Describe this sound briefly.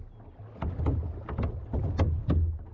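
A rowboat being rowed with a pair of wooden oars.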